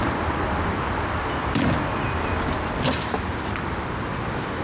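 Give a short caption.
Handling knocks from a corded circular saw being handled and set down on a vinyl lattice panel on sawhorses.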